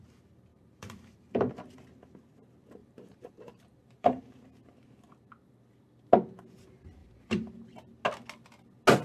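Hands opening a cardboard trading-card box and handling the cards inside, making a string of about seven irregular sharp taps and knocks.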